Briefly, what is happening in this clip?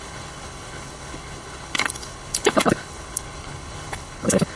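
Round-nose pliers clicking against small metal jump rings as the rings are opened, closed and linked into a chain: a handful of scattered sharp clicks.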